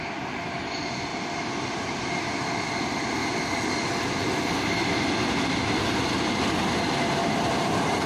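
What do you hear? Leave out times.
Electric passenger locomotive ChS4 sounds a short horn blast.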